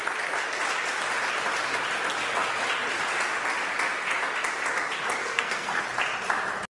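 Audience applauding: many hands clapping steadily, cutting off abruptly about six and a half seconds in.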